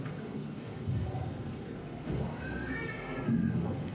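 A single high-pitched, wavering cry lasting about a second, starting about two and a half seconds in, over a low background murmur.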